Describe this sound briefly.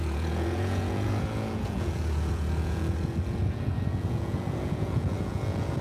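Engine of a 125 cc Honda Cub motorcycle on the move, with wind noise.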